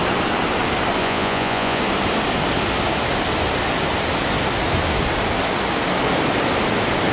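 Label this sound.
ocean surf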